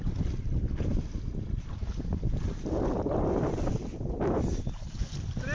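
Wind buffeting the microphone in a steady low rumble, with louder gusts about three seconds in and again a little later. A short high call sounds right at the end.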